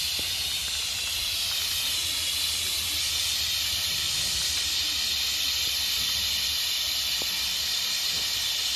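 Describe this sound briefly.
Small saddle-tank steam locomotive, Caledonia Works No. 1219, standing and blowing off steam, a steady unbroken hiss with a faint low rumble underneath.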